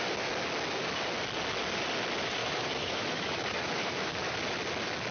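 Fireworks finale: a dense, unbroken barrage of shell bursts and crackling effects that overloads a smartphone microphone, heard as loud, steady, distorted noise in which no single bang stands out.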